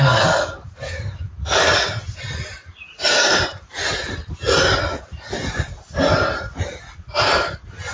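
A man breathing hard from exercise: about six loud breaths, roughly one every second and a half, the first the loudest.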